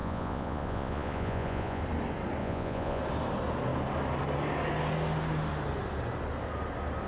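Steady outdoor traffic and machinery hum with a low drone. A motor vehicle passes close by, swelling to its loudest about four and a half seconds in and then fading.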